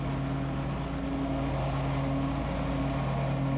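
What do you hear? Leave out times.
John Deere 648R stand-on mower running steadily with its 48-inch mulching deck, mulching leaves. The engine drone is constant, with a low hum that wavers slightly in strength.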